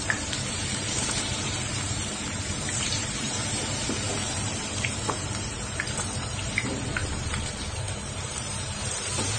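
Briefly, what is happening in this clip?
Batter-coated mushrooms deep-frying in hot oil in a kadhai: a steady sizzle with scattered small pops.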